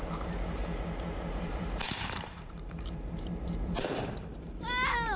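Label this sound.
firework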